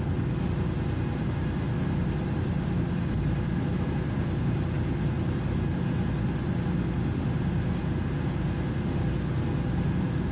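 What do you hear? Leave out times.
Steady low rumble and hum of a ship's running machinery, with faint constant tones above it.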